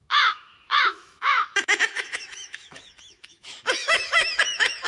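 Ginger cat chattering at a wall: two separate high-pitched calls, then from about two seconds in a rapid run of short, clipped calls that grows thickest near the end.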